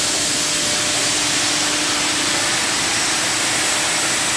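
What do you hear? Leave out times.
Steady machine-shop hiss with a faint, even hum underneath, and no distinct press stroke or impact.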